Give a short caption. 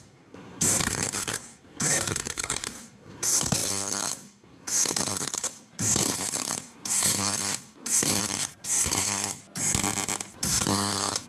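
MIG welder stitch-welding sheet steel.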